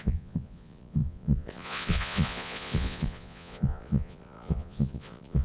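Suspense-track heartbeat: a steady double thump, lub-dub, about once a second. About two seconds in, a hissing burst runs for some two seconds over it.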